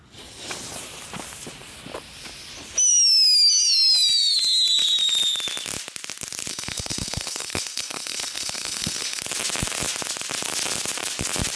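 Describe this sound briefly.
A cluster of small Category 1 ground fireworks going off. It starts with a soft hiss.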